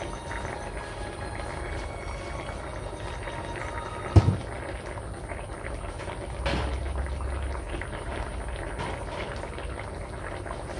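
Fish simmering in sauce in a wok over a portable gas stove, bubbling steadily. A single sharp knock comes about four seconds in, and a fainter one a couple of seconds later.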